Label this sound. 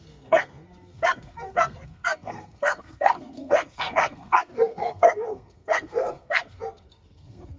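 dog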